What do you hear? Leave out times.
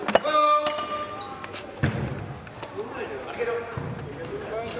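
Indistinct shouting from players in a large indoor sports hall, broken by several sharp thuds of a football being kicked.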